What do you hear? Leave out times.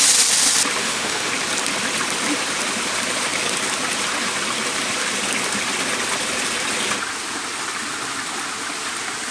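Pieces of rooster sizzling in oil in a wide pan over a wood fire.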